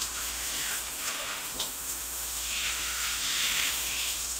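Handheld shower sprayer running at weak water pressure, a soft steady hiss of water spattering on a dog's wet coat and the shower floor as she is rinsed.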